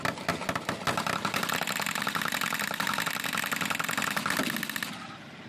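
Vehicle-mounted German WWII machine gun firing blanks at close range: a few single shots, then a long rapid burst that stops about four and a half seconds in, followed by a short burst and the start of another near the end. The assault gun's engine runs underneath.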